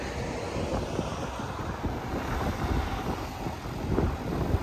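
Wind buffeting the microphone, in uneven gusts, over the steady low running of a JCB 3DX backhoe loader's diesel engine.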